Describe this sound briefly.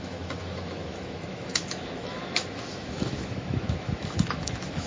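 Crunching on a crispy fried cracker, with sharp irregular crackles as it is bitten and chewed.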